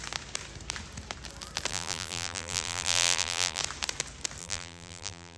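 Diwali fireworks and firecrackers going off: a rapid, irregular scatter of sharp crackling pops, with a hissing rush about two and a half seconds in.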